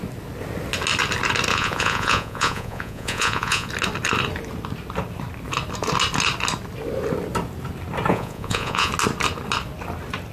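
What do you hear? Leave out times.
A poodle eating from its bowl, crunching and chewing its food in short bursts with brief pauses between mouthfuls.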